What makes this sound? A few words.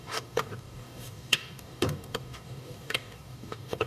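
spatula scraping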